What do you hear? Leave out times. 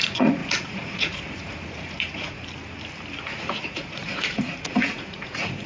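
Eating sounds from two people eating chicken curry and rice with their hands: wet chewing and lip smacks with many short clicks, and fingers mixing rice on steel plates.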